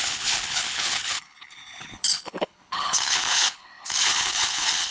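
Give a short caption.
A small electric motor hums steadily under a few metal clicks.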